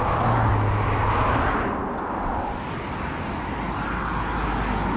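Road traffic noise: a steady rush of passing vehicles, louder at the start and again near the end.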